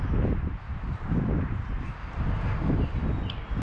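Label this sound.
ambient noise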